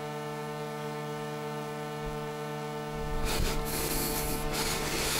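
A steady buzzing hum. About three seconds in, a loud rustling noise joins it for a couple of seconds and cuts off abruptly.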